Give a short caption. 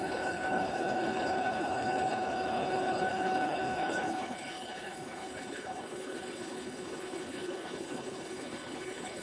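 Fieldpiece VP85 vacuum pump running steadily as it pulls a vacuum on a refrigerant recovery tank.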